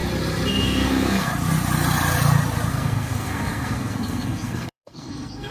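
A motor vehicle's engine running, a steady low hum that swells about two seconds in and eases off, with the sound cutting out for a moment about five seconds in.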